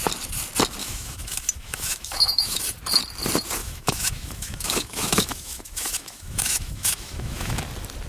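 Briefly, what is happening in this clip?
Ice scoop digging and scraping through crusted snow and ice around an ice-fishing hole.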